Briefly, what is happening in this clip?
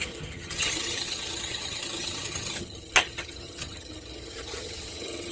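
Control-moment gyroscope of a self-balancing two-wheeler, its heavy aluminium flywheel rotor spun by a DC motor, running with a steady mechanical whirr and rattle that fades gradually. Several sharp clicks come through it.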